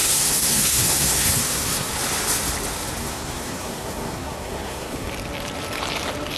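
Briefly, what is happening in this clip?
A sheet of silver foil rustling and crackling as it is swung and flapped through the air, in uneven swishes.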